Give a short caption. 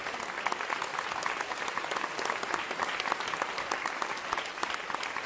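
Audience applauding steadily, a dense clatter of clapping with single sharp claps close by standing out.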